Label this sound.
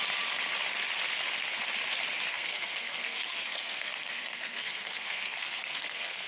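applause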